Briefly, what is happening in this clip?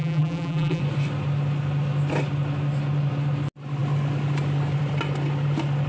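Steady low hum of a kitchen fan, with a few light clinks of a glass pot lid and spatula on the pan.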